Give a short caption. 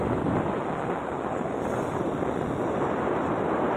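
Wind rushing over the microphone and road noise from a moving vehicle, a loud steady roar.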